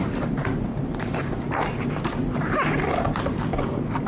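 Pages of a large hardcover book being turned and handled: paper rustling and swishing in several short strokes, the loudest a little under two seconds in.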